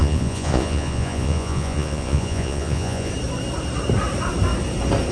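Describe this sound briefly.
Airliner boarding ambience: a steady low rumble of aircraft and ventilation noise in the jet bridge and cabin.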